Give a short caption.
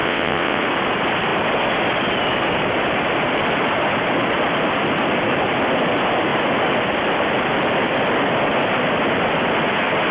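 Massed firework rockets hissing as they spray sparks, merging into one continuous rushing roar.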